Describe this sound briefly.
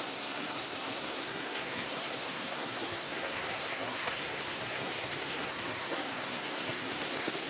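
Shallow mountain creek running down bare rock slabs, a steady rush of water.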